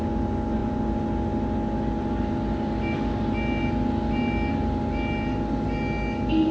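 London bus door warning beeps: a high beep repeated about six times, roughly one and a half a second, starting about halfway through, over the bus's steady running hum with a constant whine. Near the end a short sound falls in pitch.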